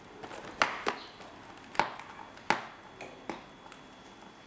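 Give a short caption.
Fingers and fingernails working at a cardboard box and its sealing tape: a handful of sharp clicks and taps, spread irregularly, with quiet rubbing and handling of the cardboard between them.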